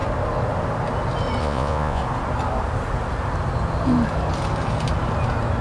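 Outdoor background noise: a steady low rumble with a few faint, short high chirps about one and a half seconds in.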